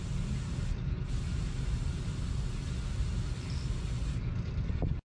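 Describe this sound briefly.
Airbrush setup running: a steady, rattling rumble from the air compressor under a high hiss of air through the airbrush.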